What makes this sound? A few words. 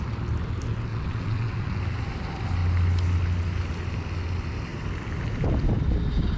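wind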